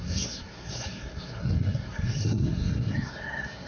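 Irregular low rumbling on the microphone that comes and goes in gusts, with a short wavering bird call near the end.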